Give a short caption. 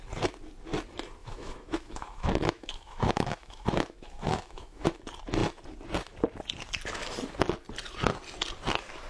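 Shaved ice being bitten and chewed: a continuous run of crisp, closely spaced crunches.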